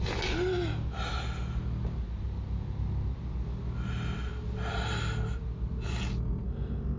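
A person breathing heavily in short, ragged gasps, about five breaths, over a steady low hum.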